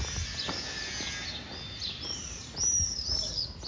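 Birds chirping: a series of short, high-pitched arched calls, repeated several times and loudest about three seconds in, over a steady low background of outdoor noise.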